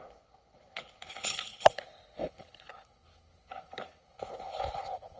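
Small hard objects on a granite kitchen counter clinking and knocking as they are handled, with one sharp knock about one and a half seconds in and a short rustle near the end.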